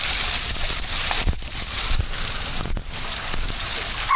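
Steady splashing hiss of water running from a rock fountain into a small pond, with a low wind rumble on the microphone. A brief pitched vocal sound comes in near the end.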